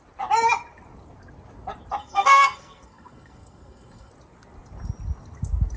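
Chicken clucking: two short pitched calls, about half a second and two and a half seconds in, with a few faint clicks between them. A low rumble comes in near the end.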